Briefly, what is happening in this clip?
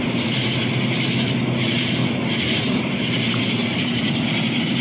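Crickets chirping in a steady, pulsing night chorus.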